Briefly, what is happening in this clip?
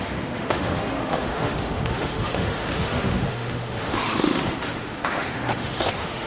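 Ice hockey skates scraping and carving across rink ice, with scattered knocks of sticks and puck.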